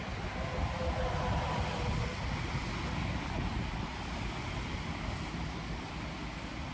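Wind buffeting the microphone, a steady low rumble. A faint drawn-out tone sounds from about a half to two seconds in.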